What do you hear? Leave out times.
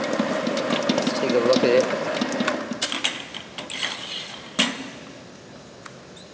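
Commercial planetary stand mixer running with a steady hum and a busy clatter of small clicks as its flat beater works a stiff chocolate bar dough.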